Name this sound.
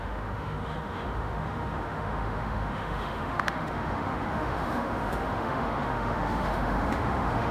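duck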